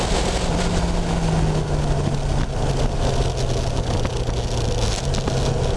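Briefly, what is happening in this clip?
Kawasaki motorcycle's inline-four engine running under way, with wind rushing over the onboard microphone.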